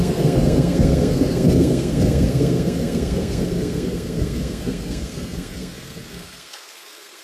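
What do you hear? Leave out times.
A deep rumbling noise that swells.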